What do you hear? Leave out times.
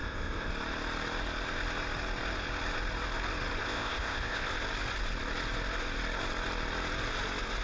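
Dirt bike engine running steadily as the bike is ridden over a rough stony track, heard from the rider's helmet camera.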